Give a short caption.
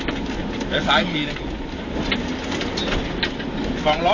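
Rally car driving hard on a gravel stage, heard from inside the cabin.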